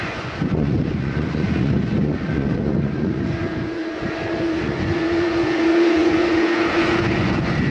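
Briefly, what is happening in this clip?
Jet airliner engines running at an airport apron, a loud steady noise with a low hum and a high whine that slowly rises and falls.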